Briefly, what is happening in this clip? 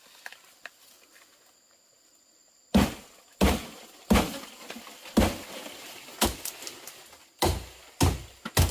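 Chopping strikes on wood.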